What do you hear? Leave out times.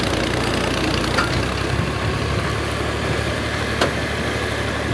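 Engine of a borewell boring machine running steadily at a constant speed, with a low hum and a few faint clicks.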